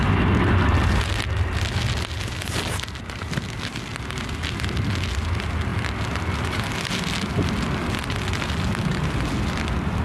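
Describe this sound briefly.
Storm-force wind buffeting the microphone.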